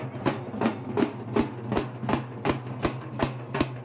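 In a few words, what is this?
drum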